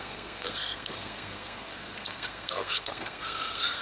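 A few soft mouse clicks close to a desk microphone, with faint breathing and mouth sounds between them.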